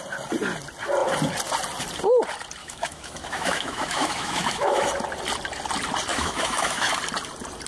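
Dogs wading and splashing in a plastic kiddie pool, water sloshing, with a few short dog whimpers; the loudest is a brief high whine about two seconds in.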